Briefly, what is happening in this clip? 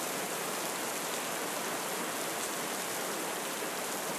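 Steady heavy rain: an even, unchanging hiss.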